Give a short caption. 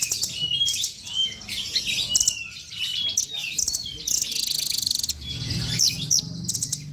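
Blue nuthatch calling.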